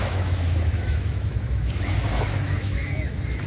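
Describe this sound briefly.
Wind buffeting the phone's microphone in a steady low rumble, over small waves washing in at the edge of a sandy, pebbly beach.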